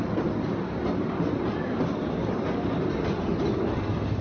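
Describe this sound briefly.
Postojna Cave's open electric cave train running steadily along its track, a dense continuous rail noise.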